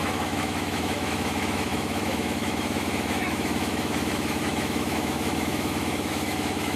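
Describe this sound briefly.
Log band sawmill running steadily under power, its blade cutting through an old hardwood log.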